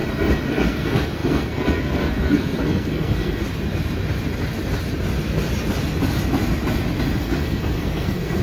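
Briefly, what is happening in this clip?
Cars of a mixed freight train (covered hoppers, tank cars and boxcars) rolling steadily past, their steel wheels running on the rails with a continuous rumble and clacking.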